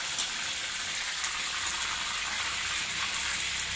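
Flour-coated pieces frying in hot oil in a steel wok: a steady sizzling hiss with a few sharp pops.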